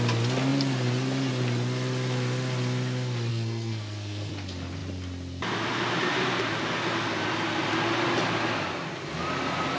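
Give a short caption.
80-series Toyota Land Cruiser's straight-six engine revving up and down as it works over rough trail, its pitch rising and falling.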